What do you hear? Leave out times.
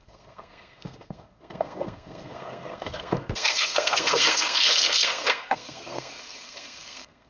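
Plastic air filter housing being handled on a workbench: scattered knocks, clunks and rubbing of hollow plastic against the bench.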